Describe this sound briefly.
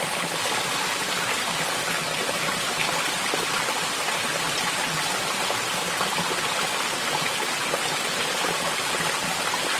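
Running stream water, a steady, unbroken rush.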